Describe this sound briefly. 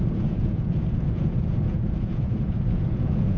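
Steady low rumble of a car's engine and tyres on a snow-covered road, heard from inside the moving car's cabin.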